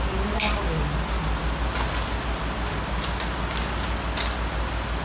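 Small plastic bag of furniture bolts and dowels being opened and handled: one sharp crackle about three-quarters of half a second in, then scattered faint crinkles, over a steady low hum.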